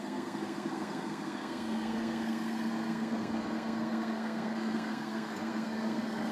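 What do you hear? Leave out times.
Kobelco SK220 excavator's diesel engine running steadily while it hydraulically drives a Simex VSE30 screening bucket, a steady drone with a held tone.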